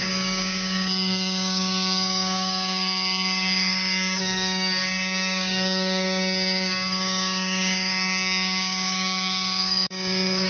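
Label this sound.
CNC router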